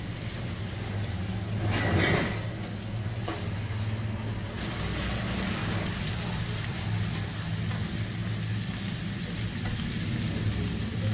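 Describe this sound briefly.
Sliced onions sizzling in hot oil in a nonstick frying pan as they are sautéed with a spatula, with a few scrapes and taps of the spatula, over a steady low hum.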